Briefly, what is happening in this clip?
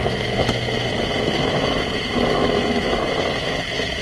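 Small electric motor of a 3D-printed display turntable running steadily.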